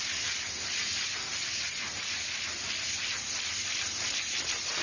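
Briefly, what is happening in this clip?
Automatic powder coating booth hissing.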